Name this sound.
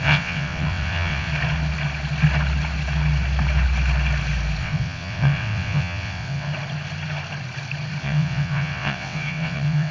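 boat motor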